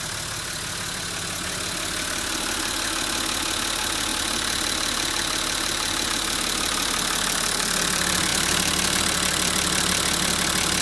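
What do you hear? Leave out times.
Nissan Civilian bus's TD42 4.2-litre straight-six diesel engine idling steadily, heard through the open engine cover between the front seats.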